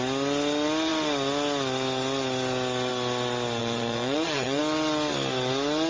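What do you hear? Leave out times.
Two-stroke chainsaw cutting through a felled teak log.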